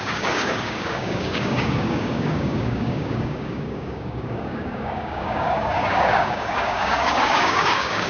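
Military jet engine roaring loud as the aircraft climbs out low overhead after takeoff. A swooshing tone falls and rises in pitch near the start and again about five and a half to seven and a half seconds in.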